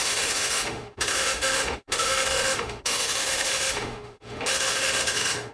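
FDM 3D printer with a direct-drive extruder printing a temperature-tower test piece: the motors whir and whine as the print head moves. The sound comes in stretches of about a second each that cut in and out abruptly.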